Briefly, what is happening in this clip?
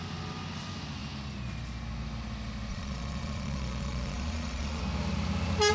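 Scania XT 540 truck's six-cylinder diesel pulling a fully loaded sugarcane road train under load, growing louder as it comes closer.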